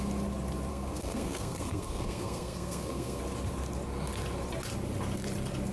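A ferret's claws pattering and clicking on a hardwood floor as it scrambles after a towel dragged across the boards, in scattered light taps.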